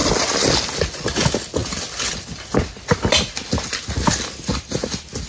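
Footsteps in rubber boots on a dirt forest trail, with leaves and ferns brushing, as irregular soft knocks that grow fainter as the walkers move away. The sound cuts off abruptly near the end.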